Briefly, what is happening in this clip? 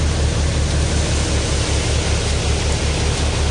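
Powertrac Euro 50 tractor's diesel engine running steadily under load, driving a paddy thresher through its PTO shaft, with the thresher drum running. A steady low, evenly pulsing hum with a noisy whir above it.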